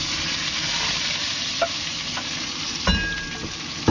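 Chopped green peppers and greens hitting hot oil in a hammered iron wok, sizzling loudly from the moment they go in, while being stirred with a wooden spatula. A few sharp knocks and a ringing clink sound over the sizzle.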